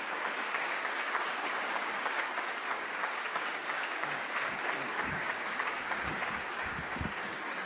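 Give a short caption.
Audience applauding: steady clapping from many hands throughout.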